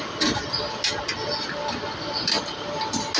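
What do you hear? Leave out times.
Scattered light clicks and knocks.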